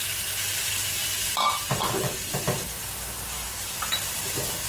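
Kitchen utensils and cookware clinking and knocking at the stovetop: one sharp, ringing clink about one and a half seconds in, a few lighter knocks just after, and another knock near the end, over a low steady hum.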